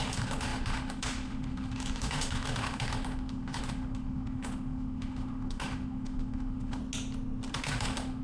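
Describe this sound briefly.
Typing on a computer keyboard: irregular runs of keystroke clicks with short pauses between words and commands, over a steady low hum.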